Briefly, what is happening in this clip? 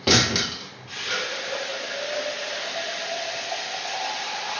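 A sharp knock.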